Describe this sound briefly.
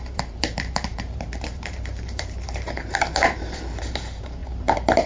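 Irregular small clicks and taps from hands handling a small object close to the microphone.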